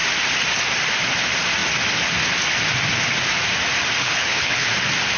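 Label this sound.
rain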